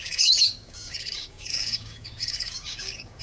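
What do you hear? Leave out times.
Budgerigars chirping and chattering without pause, many short calls overlapping.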